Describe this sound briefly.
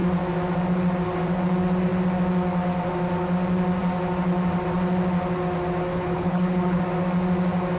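Quadcopter drone's motors and propellers running in flight, heard close up from a camera mounted on the drone: a loud, steady hum with one strong low pitch and several fainter higher tones above it.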